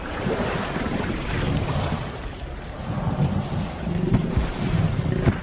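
Water splashing and churning, with wind rumbling on the microphone.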